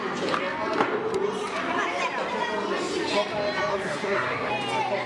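Many children talking and calling out at once in a large hall, with a few sharp clicks among the voices.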